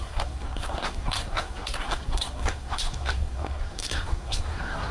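Close-miked mukbang eating sounds: chewing naan soaked in curry, with many wet mouth clicks and smacks at an irregular few a second.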